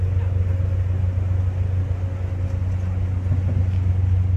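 Fishing boat's engine running, a low steady drone as the vessel motors past.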